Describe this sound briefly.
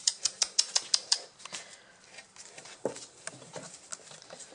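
Three-week-old Border Collie puppies squeaking and squealing as they scramble about a wooden whelping box.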